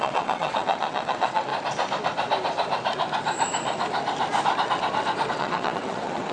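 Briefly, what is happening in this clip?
16mm-scale model steam locomotive chuffing at a fast, even beat.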